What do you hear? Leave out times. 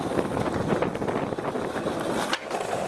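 Skateboard rolling on concrete.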